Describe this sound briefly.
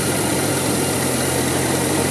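BMW K1100LT motorcycle's inline four-cylinder engine running steadily at a low, even road speed, a constant hum with road noise over it.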